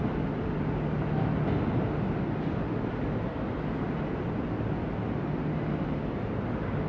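Kintetsu electric train running through the station, a steady rumble with a low hum underneath.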